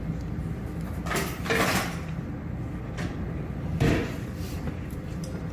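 Kitchen handling noises: a brief scraping rustle a little over a second in, then a single sharp knock about four seconds in.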